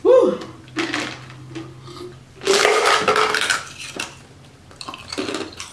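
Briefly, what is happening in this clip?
Close-miked drinking of ice water: gulps and swallows in several bouts, with wet mouth clicks and knocks from the cup.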